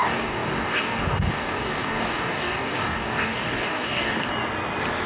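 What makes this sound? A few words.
cat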